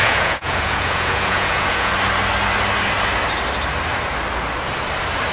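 Steady outdoor ambience dominated by the camera microphone's hiss, with a few faint high chirps in the middle. It breaks off for an instant a little under half a second in.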